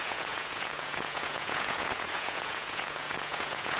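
Steady crackling hiss with irregular sharp clicks scattered through it, like the crackle of an old film reel.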